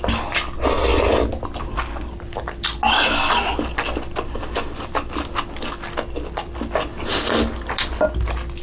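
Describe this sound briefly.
Close-miked eating: crunchy chewing of spicy kimchi and of spoonfuls of rice soaked in ice water, in irregular bites of varying loudness.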